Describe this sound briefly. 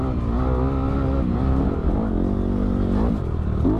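Honda CRF250RX's single-cylinder four-stroke engine under way on a dirt trail, its pitch rising and falling as the throttle is worked and gears change.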